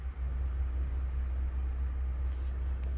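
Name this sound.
vehicle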